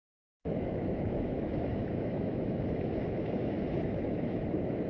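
Steady low rumble of wind buffeting the camera microphone, starting abruptly a little under a second in.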